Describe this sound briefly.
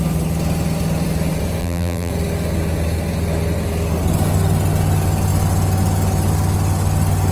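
Cable ferry's engine running steadily through the crossing.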